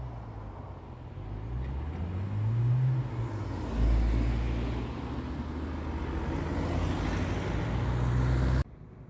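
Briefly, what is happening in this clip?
Cars driving past close by, their engines rising and falling in pitch as they pull away and cross; the sound gets louder as they pass.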